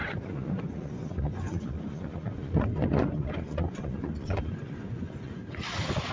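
Traffic and road noise heard from a slowly moving car, with wind buffeting the microphone. A louder rush of noise comes near the end.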